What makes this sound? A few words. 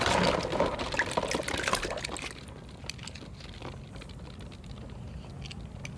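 plastic balls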